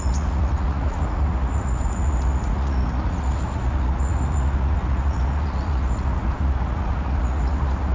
Soundscapes > Other
A morning recording from Hopwas Woods, Staffordshire. Zoom F3. Stereo. EM272Z1 Mics.
forest, nature, birds, field-recording, ambience, woods, traffic, woodland, distant-gun-fire